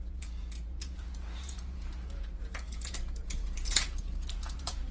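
Aluminum-foil lollipop wrapper crinkling and crackling as it is handled and unwrapped, in scattered small clicks, the sharpest about four seconds in, over a low steady hum.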